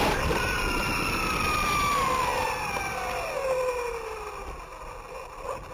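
Onboard an OFNA radio-controlled buggy: a loud rough rush of noise for the first moment, then the motor and drivetrain whine falling steadily in pitch over about four seconds as the car slows, fading out near the end.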